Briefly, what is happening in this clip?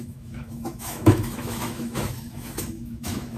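Cardboard shipping box being opened and handled by hand: scattered rustling and scraping of the flaps.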